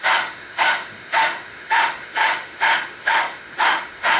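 ESU LokSound sound decoder in an HO-scale Canadian Pacific H1b Hudson model, playing steam exhaust chuffs through the model's onboard speaker as the locomotive runs. The chuffs come in an even beat of about two a second.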